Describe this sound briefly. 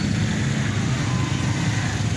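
Steady street noise with a continuous low traffic and engine rumble.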